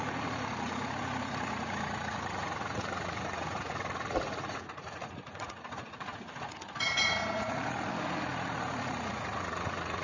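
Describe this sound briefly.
Swaraj 744 XT tractor's three-cylinder diesel engine running while the tractor works through a flooded paddy field.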